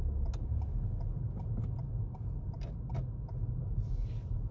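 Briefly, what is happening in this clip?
Low, steady road and engine rumble heard inside a moving Ford Fiesta's cabin, with scattered faint clicks.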